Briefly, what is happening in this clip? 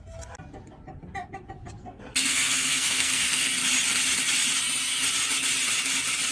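Angle grinder with a thin cut-off disc cutting through steel bar.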